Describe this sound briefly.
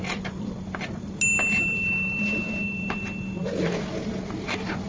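A knife cutting boiled gizzards and liver on a wooden table, with light, irregular taps of the blade on the wood.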